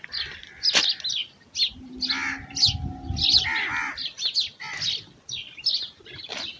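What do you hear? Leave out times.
A chorus of birds calling and chirping, many short calls overlapping without a break.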